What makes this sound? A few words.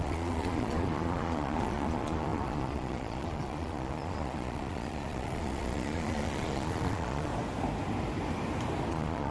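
traffic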